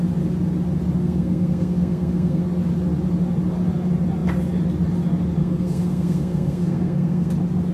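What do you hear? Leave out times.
Steady, loud low hum of kitchen machinery running in a commercial kitchen.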